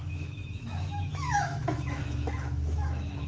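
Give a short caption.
Four-week-old XL pit bull puppy whimpering in short, falling cries while being dosed with dewormer, over a steady low hum.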